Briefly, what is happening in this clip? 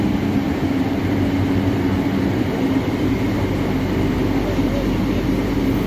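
LRT Jabodebek train running, heard from inside the passenger car: a steady rumble of the wheels on the rail with a constant low hum.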